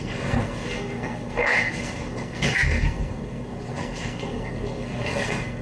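Three short knocks about a second apart from things being handled in a kitchen, the last the loudest, over a faint steady room hum.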